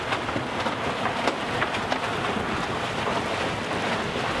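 Water rushing along the hull of a sailing yacht under way, with wind buffeting the microphone and a few light clicks and knocks.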